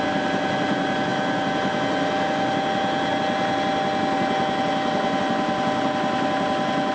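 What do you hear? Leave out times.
Helicopter in flight heard from inside the cabin: a steady turbine and transmission whine of several high tones over the fast, even thrum of the rotor.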